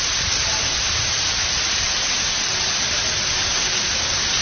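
Steady hiss of volcanic ash and tiny stones (lapilli) falling on roofs and ground in an ashfall from the Hunga Tonga eruption.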